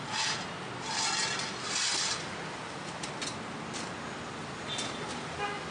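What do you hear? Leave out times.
Steady street traffic noise.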